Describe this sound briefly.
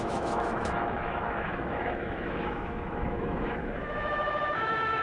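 Ambulance helicopter hovering low.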